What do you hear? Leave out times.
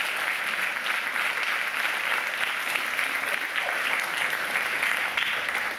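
Audience applauding, starting at once and holding steady.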